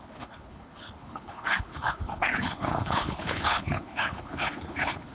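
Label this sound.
dog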